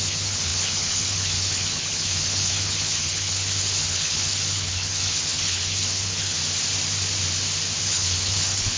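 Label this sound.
recording hiss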